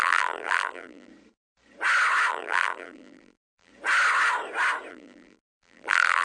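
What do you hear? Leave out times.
A big cat snarling, given as a black panther's snarl.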